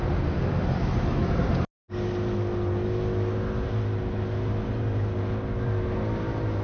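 A steady rumble, then a short drop to silence about two seconds in. After that, an inflatable dinghy's outboard motor runs steadily at speed, its hum holding one pitch, with wind and water rushing past.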